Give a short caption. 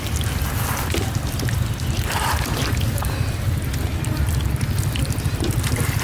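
A hand squelching and smearing raw hilsa fish steaks through a thick, wet mustard-spice paste to coat them, heard as irregular soft wet clicks and squishes over a steady low rumble.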